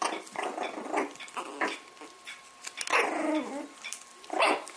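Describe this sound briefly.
Puppies growling and yipping while they play-fight, in a string of short growls and yaps.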